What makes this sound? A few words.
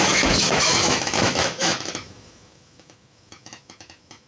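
cat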